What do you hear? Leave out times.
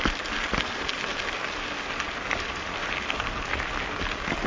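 Mountain bike rolling fast down a loose gravel road: steady crunch of the tyres over stones, with many quick clicks and knocks as the bike rattles over bumps.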